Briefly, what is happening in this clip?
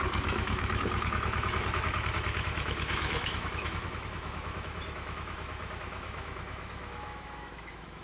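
Diesel locomotive engine running with a fast, throbbing rumble as the train approaches.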